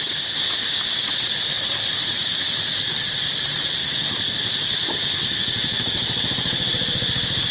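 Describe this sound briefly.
Steady chorus of insects, a continuous high-pitched drone that holds level throughout.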